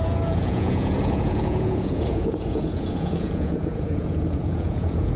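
Lowered Chevrolet S-10 Blazer's engine and exhaust running with a steady deep rumble as it moves off slowly.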